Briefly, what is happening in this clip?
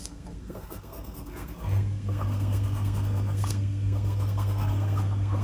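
Pencil scratching softly on paper in short strokes as leaves are drawn onto a tree sketch. Late on a steady low hum comes in and stays.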